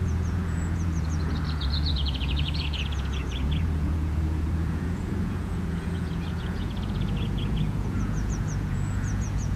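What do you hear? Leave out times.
Birds singing and calling around a reed-bed wetland.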